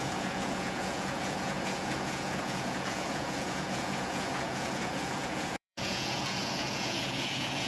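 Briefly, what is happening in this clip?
Belt-driven flour mill machinery running.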